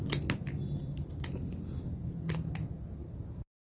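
Scissors snipping through succulent (Echeveria pallida) stems: a handful of sharp, irregularly spaced snips. The sound cuts off suddenly near the end.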